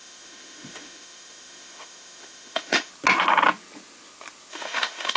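Handling noises close to the microphone: two sharp knocks, then a loud rustle. Near the end comes a short spit into a plastic soda bottle used as a dip spitter.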